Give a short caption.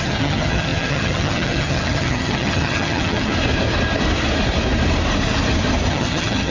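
Coal train hopper cars rolling past at speed, a steady, unbroken sound of steel wheels running on the rails.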